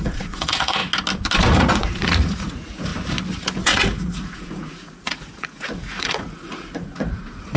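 Rusted, crumbling cylinder head gasket being peeled off a cast-iron engine block by gloved hands: irregular scraping, rustling and clinking of thin metal on metal, with a sharp knock about four seconds in.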